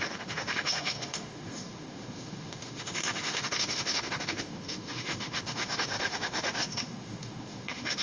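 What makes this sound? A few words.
obsidian knapping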